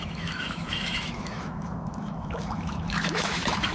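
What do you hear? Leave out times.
Water splashing as a small channel catfish is reeled in.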